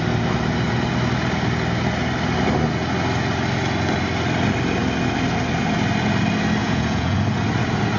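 Engine of a modified UAZ-469 off-roader on oversized mud tyres running steadily under load as it claws up a muddy bank, its front tyres not getting grip.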